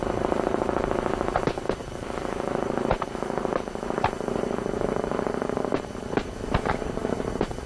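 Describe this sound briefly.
Aerial fireworks shells bursting one after another.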